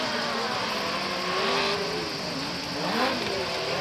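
Several autocross buggy engines racing on a dirt track, revving up and dropping back, their overlapping pitches rising and falling.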